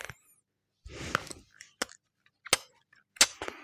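A folded Samsung Galaxy Z Flip 4 handled close to the microphone: four sharp clicks about two-thirds of a second apart, with short rustling.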